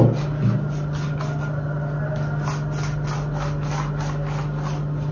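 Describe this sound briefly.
Pastry brush spreading melted butter over a sheet of soft yeast dough: a run of faint, quick brushing strokes.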